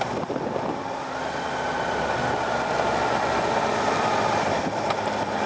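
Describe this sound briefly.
Motorcycle engine heard from on board while riding at speed, its pitch climbing under acceleration and dropping back several times, with a steady rush of wind over the microphone.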